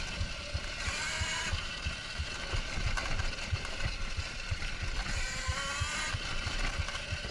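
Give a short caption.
Whine of a Kuberg Ranger 14 kW electric off-road motorbike's motor, rising and falling with the throttle, over low rumbling and knocks from the bike bouncing along a rough dirt trail.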